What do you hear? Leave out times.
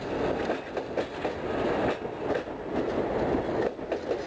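CFR class 41 (060-EA) electric locomotive running past with a steady hum.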